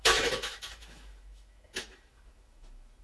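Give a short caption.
Things being handled at a workbench.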